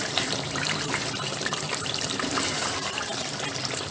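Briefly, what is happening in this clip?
Gongura chicken curry, cooked through, bubbling and sizzling in its separated oil in the pan while a ladle stirs it. A steady wet hiss is dotted with small pops and clicks.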